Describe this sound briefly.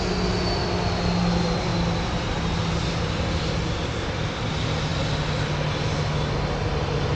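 Jet airliner engines at taxi idle: a steady high whine over a low hum.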